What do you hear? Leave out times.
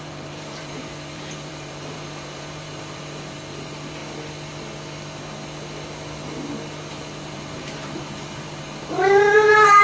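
Domestic cat meowing up at a moth flying overhead.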